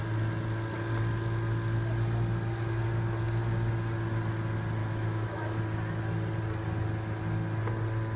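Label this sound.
outboard motor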